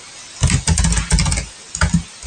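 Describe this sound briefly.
Computer keyboard being typed on.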